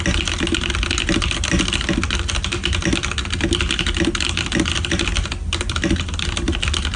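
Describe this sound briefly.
Continuous fast typing on a KTEC Daisy 40% mechanical keyboard with stock, unlubed Kailh Pro Purple tactile switches, EnjoyPBT keycaps and an Acclive top-mount case with a 3 mm acrylic bottom: a dense run of key clicks broken by a few short pauses.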